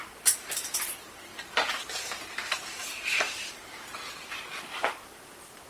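Handling noise: a scattered series of short clicks, taps and rustles as things are picked up and moved, the sharpest near the start.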